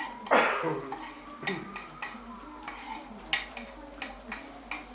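Kitchen knife scraping chopped parsley off a bamboo cutting board into a frying pan: one loud scrape about half a second in, then a run of sharp taps and knocks of knife and board against the pan.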